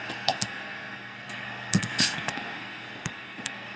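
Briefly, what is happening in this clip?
Sharp clicking from computer input devices as the painting tools are worked.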